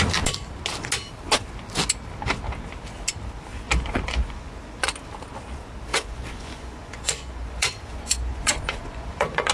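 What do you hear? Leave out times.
Irregular light metallic clicks of a ratchet wrench and socket on wheel bolts.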